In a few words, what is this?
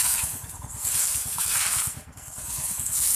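leaves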